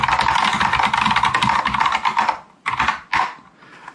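Typing on a Kinesis Advantage 360 split keyboard fitted with tactile Cherry MX Brown key switches. A fast, dense run of keystrokes lasts about two and a half seconds, then a few last strokes come and the typing stops.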